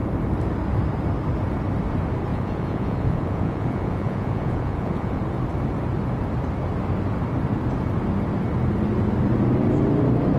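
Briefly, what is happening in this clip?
Steady low rumble of city traffic.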